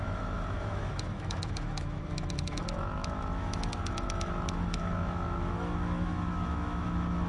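Polaris RZR side-by-side's engine running under way, its pitch rising and falling with the throttle. A quick run of sharp clicks sounds from about one to five seconds in.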